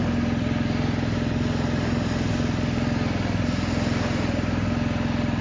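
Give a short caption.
BMW R 1250 GS Adventure's boxer-twin engine running at low road speed, heard from the bike itself, its note rising and falling a few times as it pulls away and slows.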